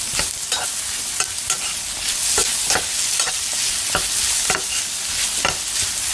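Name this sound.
frying pan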